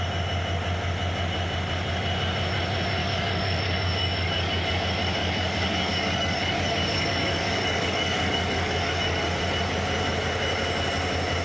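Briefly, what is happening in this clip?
Sri Lanka Railways Class M11 diesel-electric locomotive pulling a train slowly into a station: a steady deep engine drone that grows louder as it draws alongside, with a steady high whine above it.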